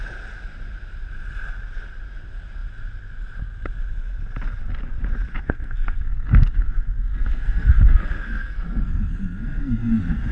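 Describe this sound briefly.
Water rushing and splashing along the hull of a sailing yacht as it runs fast under spinnaker, with wind buffeting the microphone in a low rumble.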